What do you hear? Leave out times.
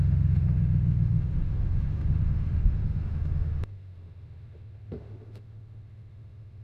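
Nissan Y62 Patrol's V8 engine revving hard under load in soft sand, breathing through a 5-inch stainless snorkel; its pitch climbs and falls in repeated surges.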